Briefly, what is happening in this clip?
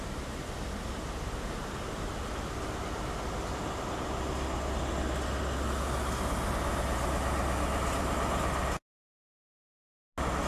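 InterCity 125 (HST) coaches rolling past on the rails in a steady rumble.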